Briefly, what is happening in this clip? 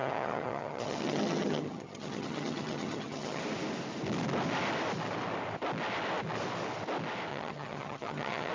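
Battle soundtrack.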